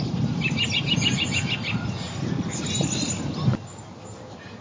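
A small bird calling in quick runs of high chirps over a steady low outdoor rumble. A little under four seconds in, the rumble drops away suddenly, leaving a few fainter high calls.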